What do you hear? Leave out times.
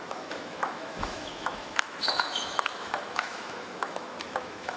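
Table tennis ball clicking back and forth between rubber bats and the table in rallies, with a few short squeaks from the players' shoes on the court floor.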